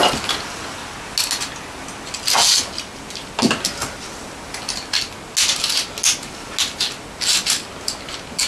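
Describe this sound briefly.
Scattered sharp clicks and knocks of small hard plastic parts being handled.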